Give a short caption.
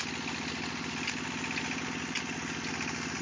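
Stationary engine running steadily, driving a sugarcane crusher through flat belts.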